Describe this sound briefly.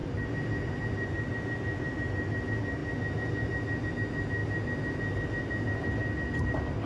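Z 50000 electric train standing at an underground platform with its equipment humming steadily.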